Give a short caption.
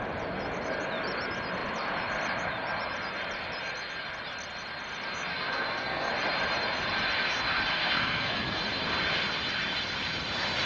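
Boeing 747-400's four jet engines on final approach: a steady jet rumble with a high fan whine, growing louder as the jumbo jet comes close.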